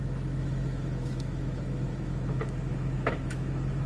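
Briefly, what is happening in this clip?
Vehicle engine idling steadily at an even pitch, with scattered light clicks and ticks.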